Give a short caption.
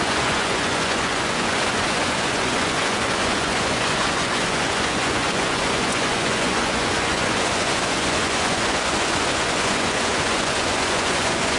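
Heavy rain falling steadily, an even hiss.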